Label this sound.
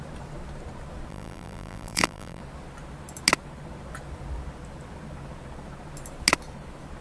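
computer mouse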